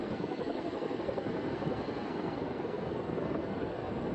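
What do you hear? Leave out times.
CH-47 Chinook tandem-rotor helicopter hovering under a sling load.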